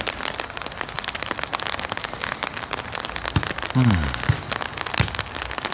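Mostly near silence with faint crackling, broken by a few sharp knocks of a soccer ball being kicked and headed, and a short low falling vocal sound about four seconds in.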